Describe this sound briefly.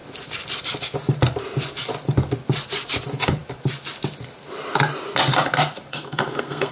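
Paper scraps rustling and being handled on a glass craft mat, with irregular taps and clicks as an ink blending tool is dabbed over them.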